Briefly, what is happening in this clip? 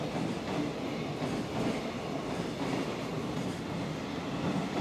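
A long high-speed container freight train passing through a station at speed.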